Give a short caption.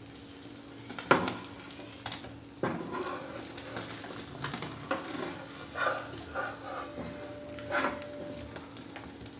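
A metal spatula scrapes and knocks on a flat cast-iron tawa as an egg omelette is folded over bread slices, with the egg sizzling underneath. The scrapes come irregularly, with a few sharper knocks, over a faint steady hum.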